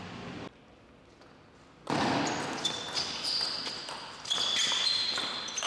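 Table tennis rally: the celluloid/plastic ball clicks in quick succession off the bats and the table. High squeaks from sports shoes on the court floor run through it. The rally starts abruptly about two seconds in, after a short stretch of near quiet.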